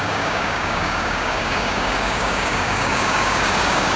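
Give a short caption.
Bus running with a steady noisy drone and a low hum.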